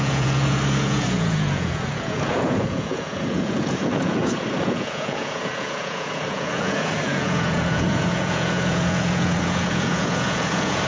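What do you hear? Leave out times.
2016 John Deere 5115M tractor's four-cylinder diesel engine running.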